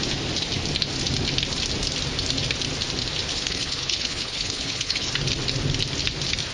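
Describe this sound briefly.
Heavy rain pouring down steadily.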